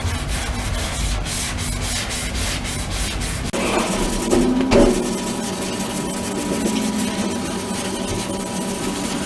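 Sandpaper on a hand sanding block rubbed back and forth over body filler on a car's side panel, in repeated scratchy strokes. A single sharp knock about four and a half seconds in.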